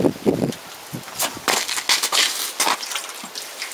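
A man stepping down from a truck's side step onto a rough road and walking, heard as a few separate scuffs and crunches of shoes on the gritty surface.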